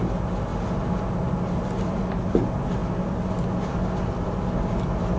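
Steady low hum and hiss of background room noise, with a couple of faint clicks.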